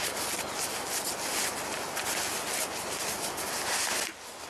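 Fabric rustling and small clicks as a Helinox Chair Zero is packed into its stuff sack and the drawstring is pulled closed, with one sharp click about four seconds in, after which the sound suddenly goes quieter.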